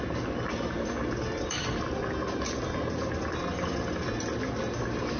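Steel pot of chicken broth simmering on the stove, a faint steady bubbling hiss, with a sharp light click about one and a half seconds in and a fainter one a second later as noodles go in from a bowl.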